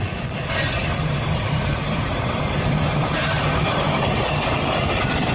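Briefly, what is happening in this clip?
Molli narrow-gauge steam locomotive 99 331 running light past at close range: a low rumble of wheels and running gear on the rails that grows louder as it comes near, with a few short hisses.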